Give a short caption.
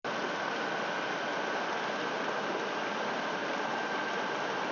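Paper-pulp mixing tank running.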